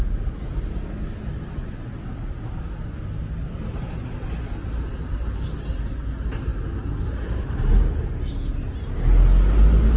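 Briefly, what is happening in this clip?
Street traffic: cars driving past over a steady low rumble.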